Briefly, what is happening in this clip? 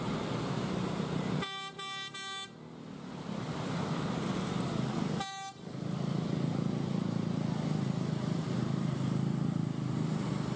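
Slow, heavy traffic on a climb: bus and motorcycle engines running in a steady low rumble.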